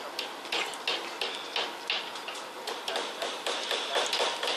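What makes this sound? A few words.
fishing net handling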